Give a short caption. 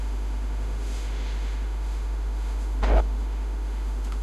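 Steady electrical mains hum with several constant tones.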